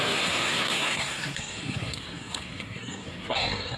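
Fish curry being served from a kadai into a steel bowl: a few faint clicks of metal on metal, then a short scrape about three and a half seconds in.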